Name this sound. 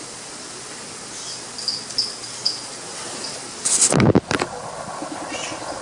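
room tone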